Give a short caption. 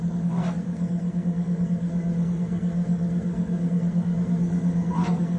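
Steady low electrical hum with faint hiss from a vintage cartridge audiovisual player running between narration lines.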